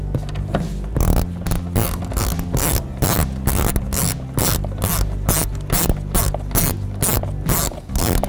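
Hand ratchet and socket turning a bolt, its pawl clicking on each swing of the handle, about two to three strokes a second, starting about a second in.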